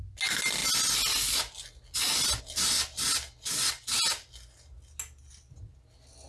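Aerosol can of automotive primer filler spraying a wooden lure: one long burst of about a second, then a run of about five short bursts.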